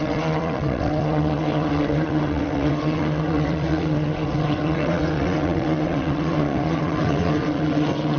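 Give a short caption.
Citroën 3CV race cars' air-cooled flat-twin engines running flat out at high revs.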